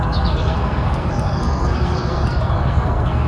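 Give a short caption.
Outdoor background: birds chirping faintly, several short falling chirps scattered throughout, over a steady low rumble of ambient outdoor noise.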